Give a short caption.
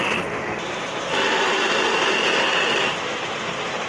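Metal lathe screw-cutting a coarse thread into a metal shaft. Loud cutting passes with a steady high ringing tone alternate with quieter stretches of the lathe running between passes, about seven passes in all.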